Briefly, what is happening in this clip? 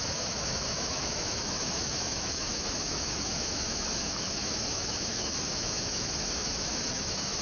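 A steady, high-pitched buzzing chorus of insects over the continuous rush of flowing river water.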